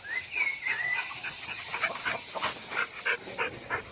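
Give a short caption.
Two dogs panting and sniffing around plants, the panting coming in quick repeated breaths. Three clusters of short high chirps come and go over it.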